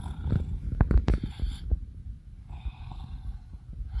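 A person making snoring sounds, about three breathy swells a second or so apart, over the rumble and a few bumps of a handheld phone being moved.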